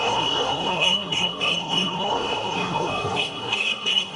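Street procession noise: a walking crowd of supporters, with a long wavering high whistle-like tone for about three seconds that drops off, and quick high beeping tones repeating over the rest.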